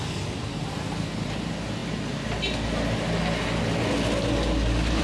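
A steady low engine rumble that grows louder over the second half, with a light metal clink about halfway through.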